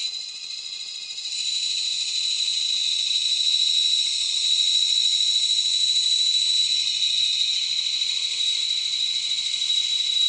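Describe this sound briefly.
Bandsaw resawing a board of 2x12 dimensional lumber into thin planking stock: a steady, high whine of the blade cutting.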